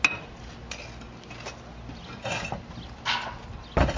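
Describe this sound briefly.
S-profile roof tiles clinking and knocking against each other as they are set in place on the battens, with sharp hammer taps among them. The clicks come in quick irregular runs, some ringing briefly.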